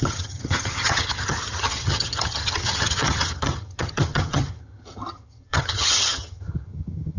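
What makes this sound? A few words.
sanding block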